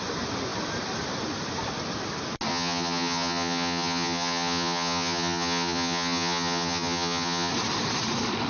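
Steady rush of water flowing in a stone canal; about two and a half seconds in it cuts to a louder rush of water pouring over small stepped weirs.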